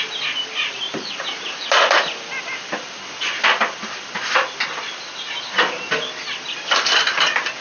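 A handful of sharp knocks and clunks as a bucket is handled on a sawmill head, the loudest about one and a half seconds in and a short clatter near the end, with birds chirping faintly behind.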